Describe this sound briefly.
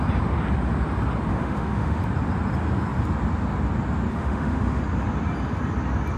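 Steady urban background noise: an even, low rumble of road traffic.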